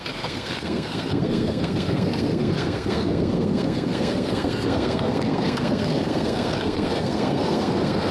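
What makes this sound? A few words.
wind noise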